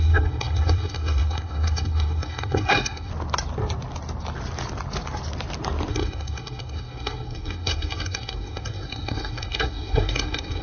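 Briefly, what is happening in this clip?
Galahs and a sulphur-crested cockatoo pecking and cracking seed: many small irregular clicks and taps, over a steady low hum.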